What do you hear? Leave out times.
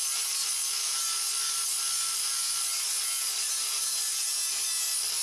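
Electric power tool running at a steady speed, its motor giving a steady whine over a constant abrasive hiss, as it strips paint from a car's sheet-metal firewall.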